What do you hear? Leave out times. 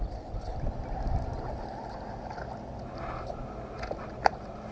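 Fishing rods and tackle being handled in a small boat: scattered sharp clicks and knocks against the hull, over a low background rumble.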